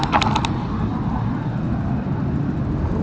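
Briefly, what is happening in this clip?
Steady rumble of busy city road traffic.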